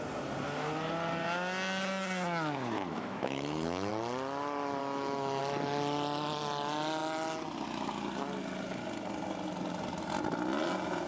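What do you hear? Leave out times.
Off-road race car engines running on a dirt track.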